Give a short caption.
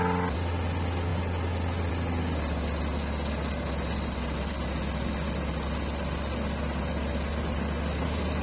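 Laverda combine harvester running steadily, a constant low engine hum with the noise of its threshing and cutting machinery; the sound shifts slightly a few times.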